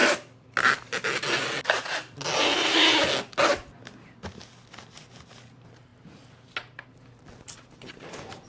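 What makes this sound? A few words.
packing tape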